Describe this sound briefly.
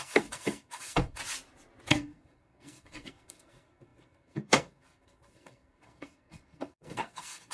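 Broom bristles sweeping a bathroom floor in short, irregular scratchy strokes, with a few sharp knocks in between.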